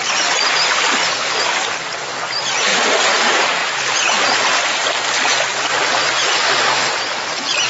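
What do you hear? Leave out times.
Outdoor wind and surf ambience.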